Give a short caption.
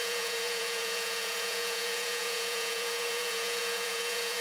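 Valve refacer running, its grinding stone spinning with a steady motor whine and a hiss as a pitted exhaust valve's face is ground clean.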